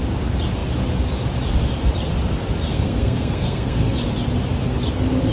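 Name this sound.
bird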